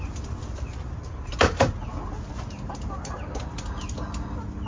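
Two sharp knocks close together about one and a half seconds in, with chickens clucking softly and small birds chirping faintly in the background.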